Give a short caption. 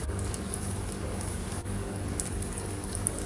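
Batter-coated ripe banana slices frying in hot oil in a small pan, a faint sizzle with fine crackling over a low steady hum.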